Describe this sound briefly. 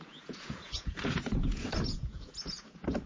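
Irregular rustling, scraping and knocking on a plastic fishing kayak as the angler shifts and moves on board.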